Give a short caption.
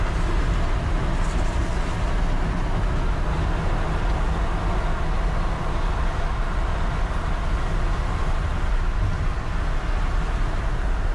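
Steady cab noise of a 2001 Ford F350 work truck cruising at highway speed: its 6.8-litre V10 gas engine running under the tyre and wind noise, mostly low-pitched and unchanging.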